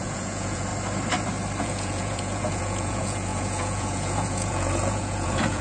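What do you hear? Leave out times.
Diesel engines running at idle, a farm tractor and a backhoe loader.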